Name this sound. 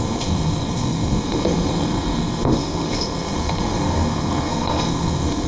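cat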